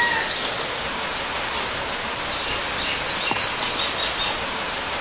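Outdoor ambience of insects chirping in a steady, faint, high-pitched pulsing, with a couple of faint clicks.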